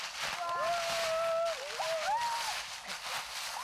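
A man's excited, drawn-out shout of "let's go", held for over a second and wavering in pitch, followed by shorter exclamations.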